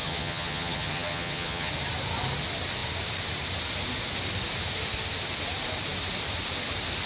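Heavy rain pouring down on a city street, a steady, dense hiss of the downpour on the road and parked vehicles.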